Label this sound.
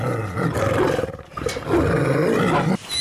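wolf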